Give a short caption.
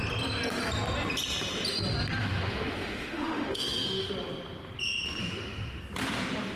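Badminton play on several courts: rackets hitting shuttlecocks with sharp cracks about half a dozen times, among many short, high squeaks of sneakers on the wooden gym floor, echoing in the large hall.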